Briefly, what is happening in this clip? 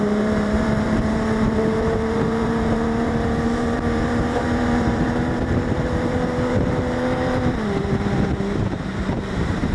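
1960 Ferrari 250 Cabriolet Pininfarina's V12 engine pulling under acceleration. Its pitch climbs.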